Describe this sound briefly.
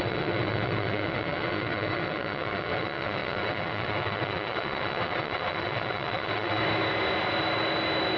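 Boeing 747-400 freighter's four jet engines running at taxi power: a steady rumble with a high, constant whine.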